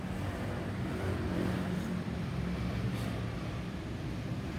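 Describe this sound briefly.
Steady low drone of a C-130 Hercules's four turboprop engines as the aircraft climbs away, with street traffic underneath.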